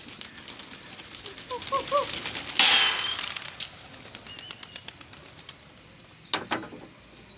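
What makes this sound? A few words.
pigeon flock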